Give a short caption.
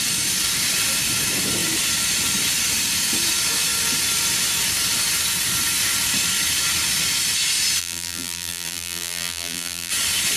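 Coal train's loaded hopper cars rolling past over the rails: a steady, loud hiss of wheels on rail with irregular low clanks and rumbles from the cars and a thin steady high tone running through it.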